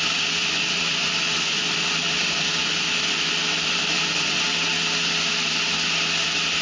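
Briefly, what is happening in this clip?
Ultralight trike in flight: its engine running at a steady cruise under a constant hiss of rushing air, a loud, unbroken drone.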